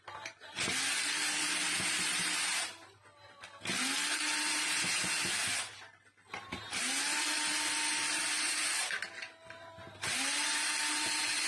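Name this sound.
cordless drill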